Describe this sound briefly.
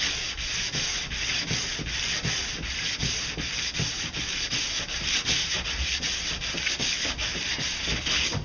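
Hand sanding of a fibreglass boat pontoon hull with sandpaper.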